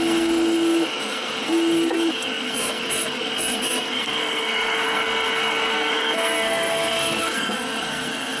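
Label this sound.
CNC router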